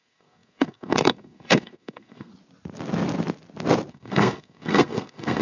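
Tongue licking and mouthing right against the inline microphone of wired earbuds. A few sharp clicks and pops come first as it touches the lips, then wet licking strokes about twice a second, very close and loud.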